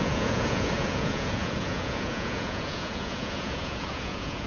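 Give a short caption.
Strong wind over a rough sea: a continuous rush of wind and breaking waves, with wind rumble on the microphone.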